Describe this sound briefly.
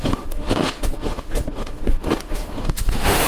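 Crunching of refrozen powdery ice as it is bitten and chewed close to the microphone: a dense, continuous run of crisp crunches and crackles.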